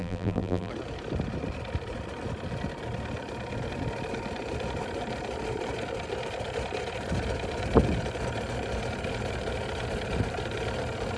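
Small outboard motor running steadily with a constant hum, over low wind and water noise. A single sharp knock about eight seconds in.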